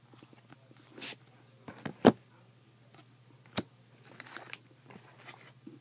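Trading cards and foil card packs being handled on a tabletop: a few sharp taps and knocks as cards are set down, the loudest about two and a half seconds in, with brief crinkly rustles of the foil wrappers.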